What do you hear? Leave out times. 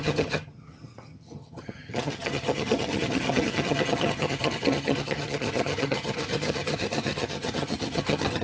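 Hand-drill friction fire: a bamboo spindle spun fast between the palms, grinding and rubbing in the socket of an ivy hearth board, which is smoking as it heats toward an ember.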